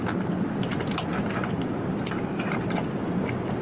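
Metal cutlery clicking and scraping against a plate and grilled lobster shell while eating: a scattered run of short, sharp clicks over steady low background noise.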